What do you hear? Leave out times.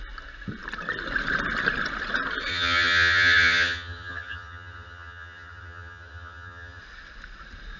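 A scuba diver breathing through a regulator underwater.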